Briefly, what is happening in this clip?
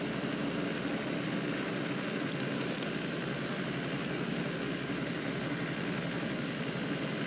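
Ikoma Cable funicular car running on its track.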